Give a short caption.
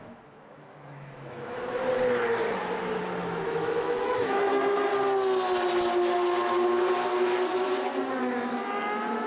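A straight-piped Porsche 992 GT3 RS on a Soul exhaust.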